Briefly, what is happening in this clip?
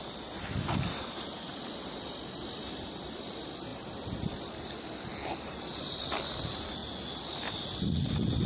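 Steady high-pitched chorus of insects in summer vegetation, with a few faint clicks.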